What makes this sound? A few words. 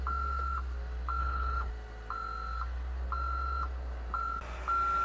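backup alarm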